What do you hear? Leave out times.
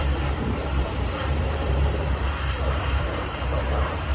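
Hot pressure washer spraying a jet onto a tractor: a steady hiss over a constant low pump hum.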